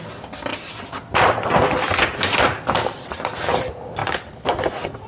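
Sheets of paper being slid and handled, rustling and scraping in a string of irregular short strokes.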